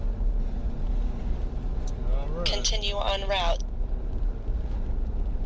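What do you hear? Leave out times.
Steady low road and engine rumble inside a Ford F-350 pickup's cab while driving.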